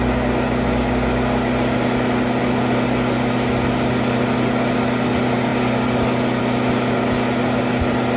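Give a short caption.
Steady low electrical or mechanical hum over a faint hiss.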